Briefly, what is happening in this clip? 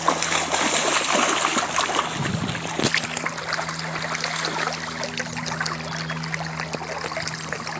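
Cocker spaniel wading through a shallow stream, with water trickling and splashing around its legs.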